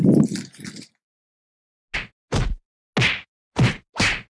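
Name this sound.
whack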